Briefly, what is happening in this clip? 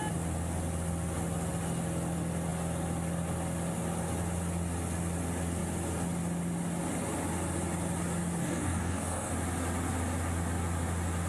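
Pitts Special S2A's four-cylinder Lycoming aero engine and propeller droning steadily through aerobatic manoeuvres.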